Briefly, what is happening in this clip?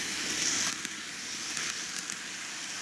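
N-gauge model trains, a JR 485 series 3000 and an E653 series 1100, running on TOMIX canted track: a steady rolling noise of metal wheels on the rails with fine crackling ticks through it.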